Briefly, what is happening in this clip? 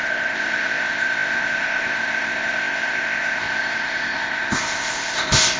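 Milltronics RW15 CNC vertical machining center running with a steady high whine made of several tones.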